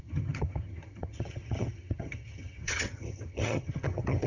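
Handling noise from a handheld phone: irregular knocks and rubs of fingers on the microphone, with a couple of rustling bursts, and the loudest thumps near the end.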